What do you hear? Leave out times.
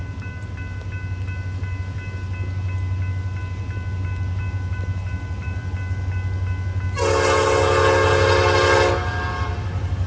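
Norfolk Southern diesel freight locomotives approaching, their engines rumbling louder as they near, while the lead unit's air horn sounds.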